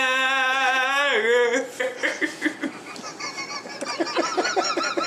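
A person's voice holding the last sung note of a Hawaiian chant with a wide vibrato, falling off in pitch about one and a half seconds in. It is followed by quieter, short, high-pitched giggles.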